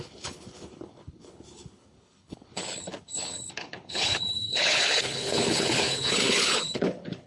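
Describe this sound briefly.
Cordless drill-driver whirring at a steady high pitch as it drives screws.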